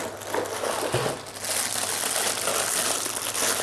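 Plastic bag wrapping crinkling and rustling as hands handle a packaged power supply and lift it out of a cardboard box.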